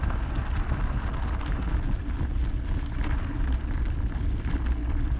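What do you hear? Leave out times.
Scott Spark Comp full-suspension mountain bike rolling fast down a loose gravel track: tyres crunching and crackling over stones, the bike rattling, under a constant low rumble as heard from a camera mounted on the bike.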